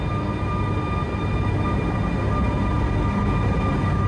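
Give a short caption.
Electric train running, with a steady high whine of several tones over a low rolling rumble.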